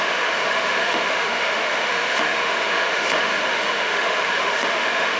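Kitchen knife chopping garlic cloves on a plastic cutting board: five separate sharp knocks of the blade, about a second apart, over a steady background hiss.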